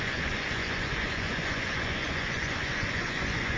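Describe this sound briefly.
Steady, even background hiss with no other sound in it: the recording's noise floor between narrated lines, with no handling of the film rolls audible.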